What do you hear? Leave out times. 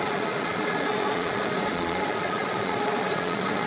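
Hunkeler continuous-paper finishing line running steadily at a slow 70 metres per minute, unwinding a roll of 520 mm paper: a steady machine hum with several held tones.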